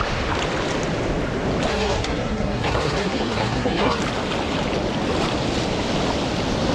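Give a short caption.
Ocean surf: shallow water washing and swirling over a reef close to the camera, with waves breaking farther out, as a steady rush with a few louder splashes. Wind buffets the microphone.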